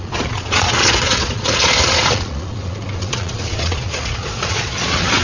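Plastic bag rustling and crinkling in irregular bursts as food is packed into it, with a low thump near the end.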